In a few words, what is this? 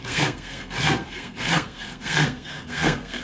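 hand saw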